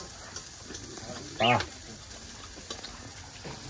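A man's short 'aah' of enjoyment while eating, about one and a half seconds in, over a faint crackling hiss with a few small clicks.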